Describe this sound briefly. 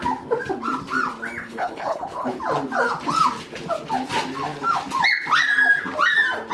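A litter of three-week-old puppies whimpering and yipping.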